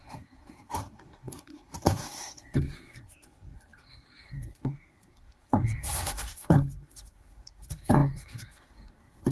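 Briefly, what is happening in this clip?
Cardboard tape roll cores scraping and rubbing against each other as they are pushed and slid inside an outer core, with irregular scrapes and light knocks.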